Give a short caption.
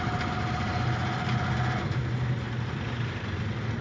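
Motor tricycle's small motorcycle engine running in a steady low drone with a faint whine, heard from the sidecar while riding in traffic.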